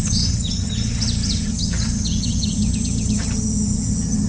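Small birds giving many quick, short chirps that fall in pitch, dying away about three and a half seconds in, over a steady low hum that slowly grows louder.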